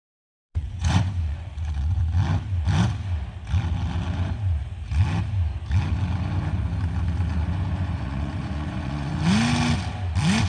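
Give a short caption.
A lifted mud-bogging pickup truck's engine revs in repeated bursts as it drives through a mud pit, over a steady low engine rumble.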